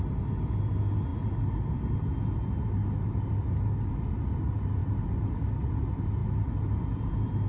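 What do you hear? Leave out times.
Steady cabin noise of a Boeing 737 MAX 8 on approach, heard from a seat just ahead of the wing: a deep rumble of airflow and its CFM LEAP-1B engines, with a steady whine held on one pitch.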